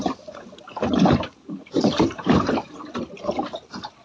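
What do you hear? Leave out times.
Water slapping and sloshing against the hull of a small anchored boat in uneven surges.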